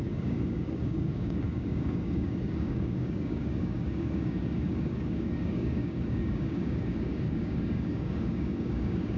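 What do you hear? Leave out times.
Cabin noise of a Boeing 737-800 on its takeoff roll: the CFM56 turbofans at takeoff thrust make a steady, loud, deep rumble.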